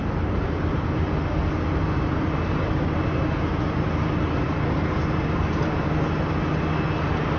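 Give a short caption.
Steady rumble of a running vehicle engine.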